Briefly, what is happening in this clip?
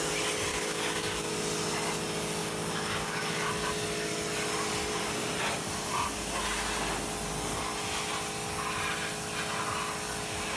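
Electric pressure washer running: a steady hiss of the water jet spraying onto the car's bare sheet metal, over an even hum from the washer's motor and pump.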